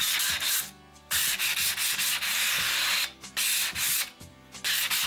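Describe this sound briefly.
A 70-grit foam-backed diamond resin hand pad rubbed back and forth along the cut edge of a porcelain tile to bevel it.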